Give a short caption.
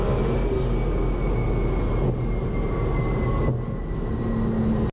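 Turbocharged Subaru WRX STI race car's engine running under load at speed, heard from inside the stripped cabin with loud wind and road noise.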